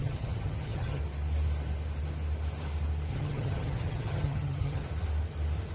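Boat engine running steadily, a low hum, under a constant rushing noise of wind and water.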